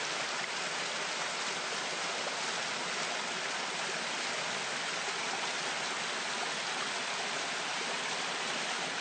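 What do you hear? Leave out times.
Small woodland stream rushing steadily as it spills over a low dam of fallen branches and debris in a small waterfall.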